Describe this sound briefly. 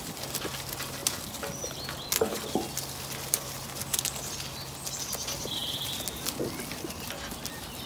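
Zwartbles sheep browsing a leafy tree branch: leaves rustling and crisp crunching clicks as they strip and chew the leaves.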